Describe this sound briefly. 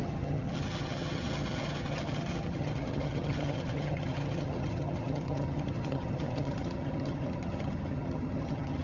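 The Caterpillar C13 ACERT diesel engine of a 2006 MCI D4500CL coach, heard from on board while the bus is driving.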